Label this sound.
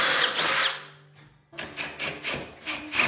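power drill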